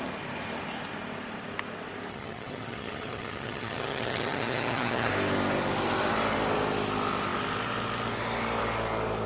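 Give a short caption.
Motor engines droning, swelling and fading several times as they pass.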